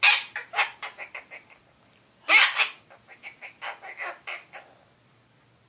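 Goffin's cockatoo babbling a speech-like 'lecture': two runs of rapid, short chattering syllables, each opening with a loud call and trailing off quieter, falling silent near the end.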